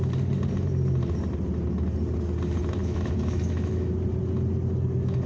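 Cabin noise of a New Flyer XN40 natural-gas city bus underway: a steady engine hum and road rumble. The engine's low hum eases off about a second in and picks up again near the end.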